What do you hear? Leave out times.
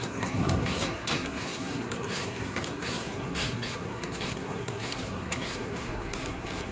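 Y-peeler scraping the skin off raw potatoes in short strokes.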